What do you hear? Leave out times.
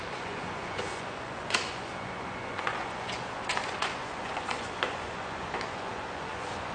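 Clicks and light taps of a robot vacuum's plastic body and mop-cloth attachment being handled, pressed on and turned over.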